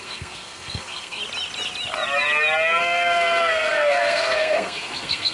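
Red deer stag roaring once during the rut: a single drawn-out call of almost three seconds that rises and falls in pitch. Small birds chirp throughout.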